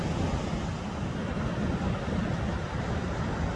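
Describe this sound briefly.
Ocean surf breaking and washing up the beach, with wind buffeting the microphone into a steady rumble.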